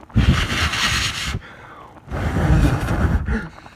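A person blowing hard onto the foam of a pot of boiling macaroni to knock it down and keep it from boiling over: two long puffs of breath of about a second each, with a third beginning at the very end.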